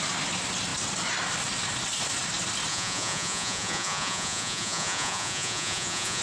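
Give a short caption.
Food sizzling steadily as it is stir-fried in a wok. A spatula scrapes and knocks against the pan now and then.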